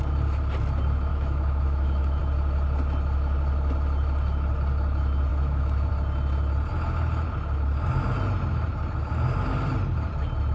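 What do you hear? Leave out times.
2009 IC CE300 school bus's 7.6 L MaxxForce DT inline-six diesel running shortly after a cold start, following two weeks of sitting, heard from inside the cab as the bus creeps through the lot. The engine note changes a few times as it pulls along and turns.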